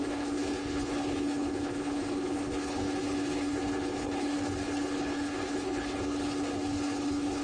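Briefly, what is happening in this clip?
Steady electrical mains hum with several held tones, over faint background hiss.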